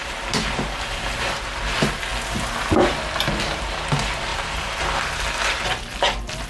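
Noodles, vegetables and black bean sauce sizzling in a wok as they are stir-fried, with a spatula scraping and knocking against the pan about five times, loudest about two and a half seconds in.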